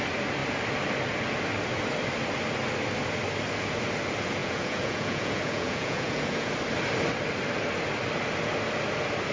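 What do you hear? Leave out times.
Textile spinning machinery running on a mill floor: a loud, even rush of machine noise with a faint steady high whine.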